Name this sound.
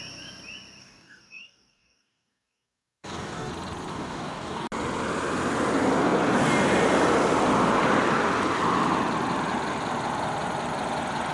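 frog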